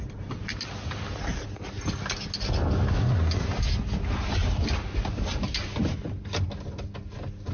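Car keys jangling with scattered light clicks, and a stretch of rustling and shuffling in the middle as the key is handled in the car's front.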